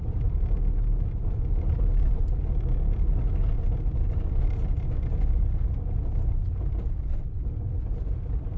The sound of a small compact car rolling on a bumpy cobblestone road. You can hear some things vibrating and some loose screws. This audio was recorded with a Zoom H5 inside a Susuki Alto in Managua, Nicaragua.
Where did you use it?